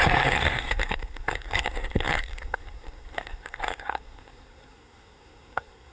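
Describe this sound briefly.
Knocks as an action camera is handled at the water's edge.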